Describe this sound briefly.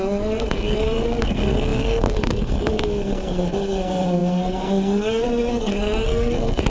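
Racing go-kart's two-stroke engine heard onboard at full pace, its pitch climbing on the straights and dropping repeatedly into corners. The sound jumps abruptly a few times.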